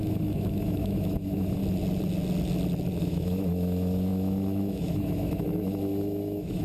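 Sport motorcycle engine running under way, heard from an onboard camera with road and wind noise; the engine note climbs gently in the second half as the bike accelerates.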